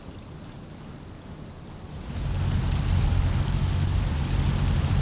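A faint high-pitched trill pulsing a few times a second, with a low hum that swells up about two seconds in.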